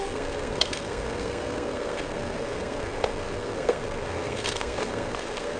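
Scattered light clicks and taps of plastic Lego parts as the toy garbage truck's compactor and hopper are worked by hand, with sharper clicks about a second in and near five seconds, over a faint steady hum.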